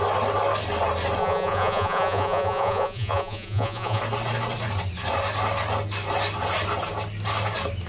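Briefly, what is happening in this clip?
A wooden spatula stirring and scraping through thick caramel and condensed milk in a nonstick pan, melting the caramelized sugar lumps into the milk, with many short scrapes and clicks. A steady low hum runs underneath.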